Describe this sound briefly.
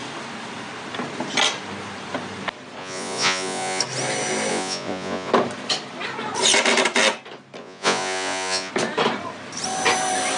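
Woodworking power tools running in short stretches with a steady whine, broken by knocks and clicks; the sound stops and starts abruptly several times.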